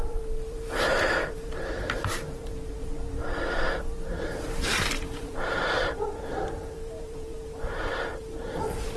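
A person breathing in and out close to the microphone, a breath every second or so, over a steady faint hum, with a couple of sharp light clicks.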